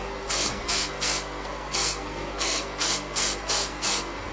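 Aerosol can of spray adhesive hissing in about ten short bursts, each a fraction of a second long with brief gaps between.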